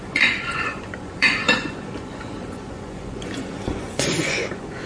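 Metal spoon clinking and scraping against a ceramic plate while the last of the food is scraped up, with three sharp clinks in the first two seconds and a short scrape about four seconds in.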